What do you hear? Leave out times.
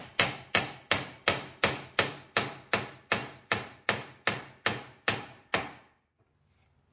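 A hammer striking a metal fitting into a laminated pine board.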